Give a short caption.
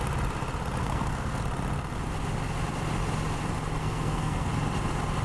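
1951 Vincent Rapide's 998 cc V-twin engine running steadily while the motorcycle is ridden at road speed, heard from the bike itself.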